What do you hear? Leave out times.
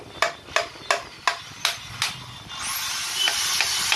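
Two runs of sharp taps as parts of a 16 kg breaker hammer are knocked home with a piece of wood during reassembly.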